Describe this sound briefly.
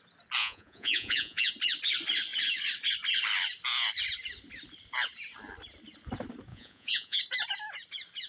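A flock of rose-ringed parakeets squawking and chattering.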